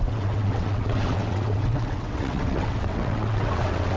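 Sea waves washing against rocks, with wind buffeting the microphone and a steady low hum underneath.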